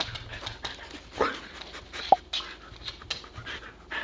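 Husky panting and sniffing in short, quick breaths while nosing around for a hidden scent bag, with a single sharp click a little past two seconds in.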